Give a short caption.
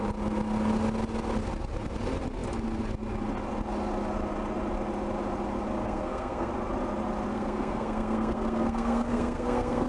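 Turbocharged 1999 BMW M3's straight-six heard from inside the cabin at full effort on track, its note rising as it accelerates and falling back several times.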